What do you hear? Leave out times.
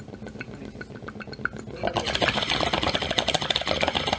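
Film soundtrack heard in the background: two sharp clicks.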